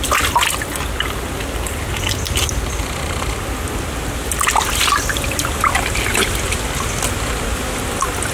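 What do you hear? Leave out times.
Shallow water trickling, dripping and sloshing around hands working a large fish, with a few scattered short wet sounds.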